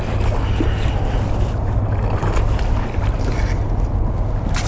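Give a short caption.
Water splashing and sloshing in the shallows as a hooked largemouth bass thrashes at the shoreline and is landed by hand.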